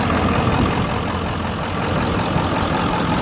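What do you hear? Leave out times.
1996 Ford F-250's 7.3-litre Powerstroke turbo-diesel V8 idling steadily.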